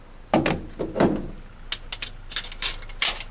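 Clicks and clacks of a Smith & Wesson E-Series 1911 pistol being handled with its slide locked back after the last round. There are a few separate clicks, and the loudest, sharpest clack comes about three seconds in.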